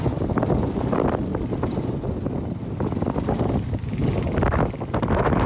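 Wind buffeting a phone's microphone in a loud, steady rumble, with stronger gusts near the end.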